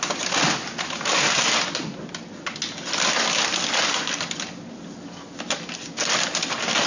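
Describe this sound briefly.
Brown paper bags crinkling and rustling as kittens pounce, roll and wrestle on them, in irregular bursts with a few short quiet spells.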